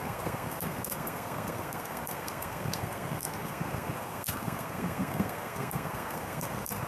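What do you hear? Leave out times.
Wood fire burning, logs crackling with irregular sharp pops over a steady hiss of flame.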